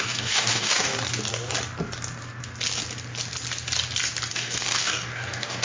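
Foil wrapper of a Panini Contenders football card pack crinkling as hands tear it open and peel it apart.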